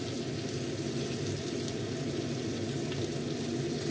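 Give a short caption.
Chicken pieces sizzling and crackling in hot oil in a wok as they are browned, with a metal spatula now and then scraping and clicking against the wok as the pieces are turned.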